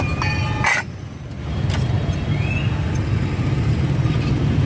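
Street traffic: a steady low engine rumble of passing motorbikes. The sound dips briefly about a second in.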